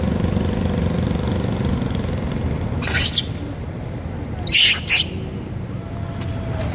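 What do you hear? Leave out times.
Short, high-pitched squeals from long-tailed macaques.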